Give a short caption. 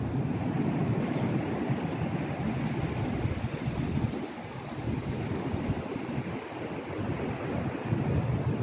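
Sea surf breaking and washing up on a sandy beach in a steady rush.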